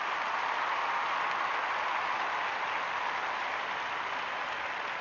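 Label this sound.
applause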